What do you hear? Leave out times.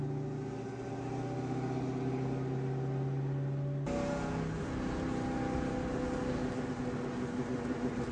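Car driving, heard from inside the cabin.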